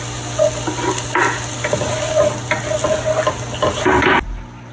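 Diced onion sizzling in hot oil in a frying pan while a wooden spoon stirs it, with a few sharp knocks and scrapes of the spoon against the pan, the loudest near the end. The sizzle cuts off suddenly about four seconds in.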